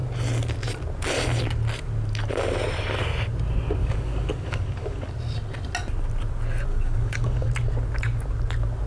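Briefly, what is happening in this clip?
Close-up eating of egg noodle soup with pork: wet chewing, mouth clicks and crunching.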